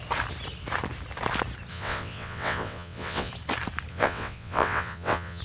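Footsteps walking briskly on a paved asphalt path, a quick irregular series of light steps, with a steady low rumble underneath.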